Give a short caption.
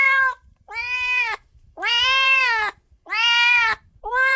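Domestic cat meowing over and over, about fifteen drawn-out calls that each rise and fall in pitch.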